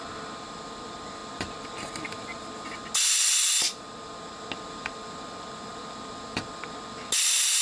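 Desoldering gun's vacuum pump sucking molten solder off circuit-board joints: two short, loud hissing bursts about four seconds apart, with a few light clicks between.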